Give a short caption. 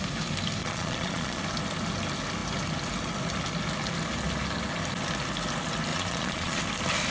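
Chicken pieces frying in oil in a nonstick pot, a steady sizzle while a wooden spatula stirs them.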